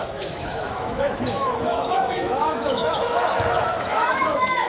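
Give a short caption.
Basketball dribbled on a hardwood court in a large hall, the bounces over shouting players and crowd noise.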